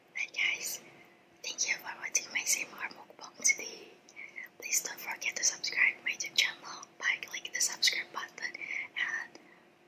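A woman whispering in short phrases with brief pauses.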